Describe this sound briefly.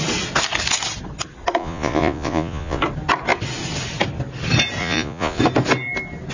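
Close-up handling sounds: many quick taps, knocks and rustles as things are set in place. Paper drink cartons go onto a glass fridge shelf, a plastic foil-roll dispenser is opened and loaded, and items are laid into a kitchen drawer.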